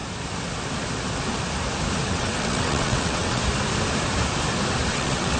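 Steady rushing of a waterfall, a smooth even roar of falling water that slowly grows louder as it fades in.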